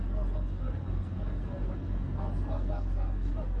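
Railway platform ambience: a steady low hum from the stationary train and station, with indistinct voices talking in the background.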